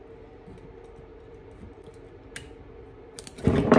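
Small metallic clicks and scrapes of pliers and a screwdriver working nickel strip tabs off the 18650 cells of a power-tool battery pack, ending in a louder clatter as the pack is handled.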